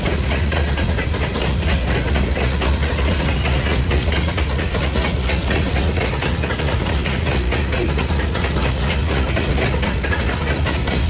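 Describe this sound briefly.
Freight train cars rolling past, the wheels clicking steadily over rail joints above a heavy rumble.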